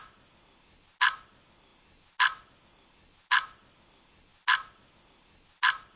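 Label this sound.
clock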